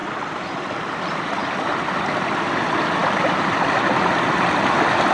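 Mountain spring water pouring from its spout and splashing over rocks into a pool: a steady rush of running water that grows louder throughout.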